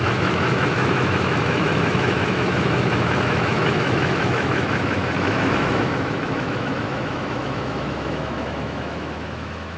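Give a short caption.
Heavy truck engine running. It starts abruptly with a brief flutter, holds steady.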